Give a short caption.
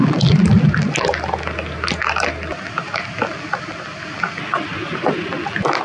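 Water sloshing and splashing, with many short sharp clicks scattered through.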